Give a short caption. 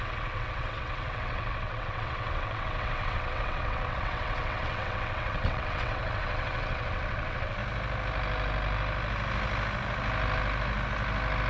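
MTZ-82 tractor's four-cylinder diesel engine running at a steady pace as it pulls a loaded hay trailer, growing louder as it comes closer.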